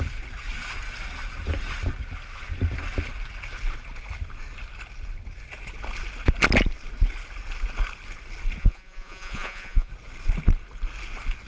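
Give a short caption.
Wind and movement buffeting the microphone of a body-worn action camera during running and crawling.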